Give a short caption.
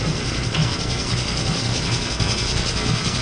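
Charcoal pencil scratching and rubbing steadily on drawing paper as a dark area is shaded in.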